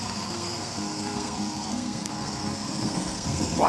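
Small homemade wind turbine's carved wooden prop spinning freewheeling, with no load on its alternator: a steady whir with a low hum that wavers in pitch. The prop's unsharpened trailing edges and square tips make it run noisy.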